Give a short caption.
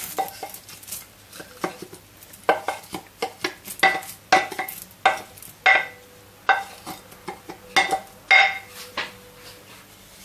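Wooden spatula knocking and scraping against a glass bowl and a nonstick frying pan as chopped dried chillies and garlic are pushed into the pan.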